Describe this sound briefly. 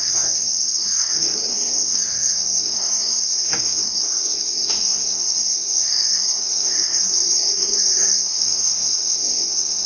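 A chorus of insects keeping up a continuous, steady high-pitched drone.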